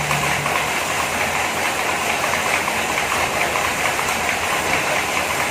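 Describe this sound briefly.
Road bike's rear tyre spinning on an indoor trainer as it is pedalled: a steady whirring hiss with a low hum that comes and goes.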